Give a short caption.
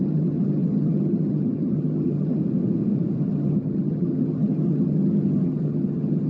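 Steady cabin rumble of a WestJet Boeing 737 airliner climbing out after takeoff: jet engine and airflow noise heard from inside the cabin, even and deep throughout.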